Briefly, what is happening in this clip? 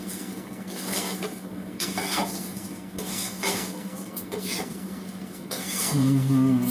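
A steel spoon scraping and clinking against a steel kadhai while dry rice flakes are stirred and roasted, in irregular strokes, over a steady low hum.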